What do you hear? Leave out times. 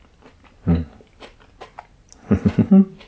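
A person tasting a spoonful of mango chutney: soft lip smacks and mouth clicks.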